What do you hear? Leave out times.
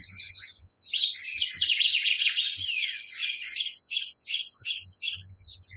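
Lories calling.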